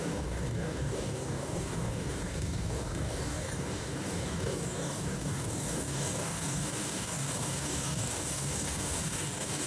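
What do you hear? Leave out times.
PE plastic recycling extruder line running: a steady mechanical drone from the drive motor and screw, with a constant hiss over it.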